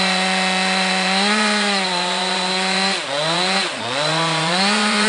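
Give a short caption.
Husqvarna 365 X-Torq two-stroke chainsaw running at full throttle, cutting into a large sycamore trunk. The engine note dips again and again as the chain bogs down under load in the cut.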